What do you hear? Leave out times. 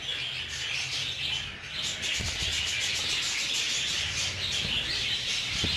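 A group of young budgerigars chattering and chirping continuously: a steady, busy twitter with no pauses.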